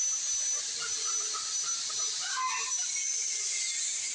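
A steady high hiss with a thin, constant high whine running through it. A brief faint sound comes about two and a half seconds in.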